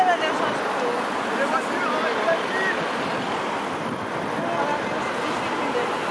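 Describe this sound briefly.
A convoy of team cars passing close by on a country road, tyres and engines going by steadily, while the cars sound their horns.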